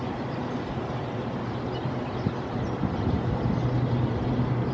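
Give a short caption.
Car on the move: steady engine and road noise heard from inside the cabin, with a low hum, getting slightly louder through the stretch.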